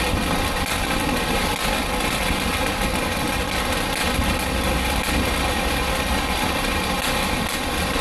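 A "Raindrops" ground fountain firework spraying sparks with a faint, steady hiss, broken by about six sharp pops spread irregularly through it.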